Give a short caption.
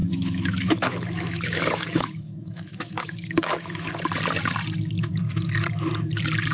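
Hands crumbling a block of sand-cement mix into a tub of water: gritty crunching and sand pattering and splashing into the water, with hands swishing through the water.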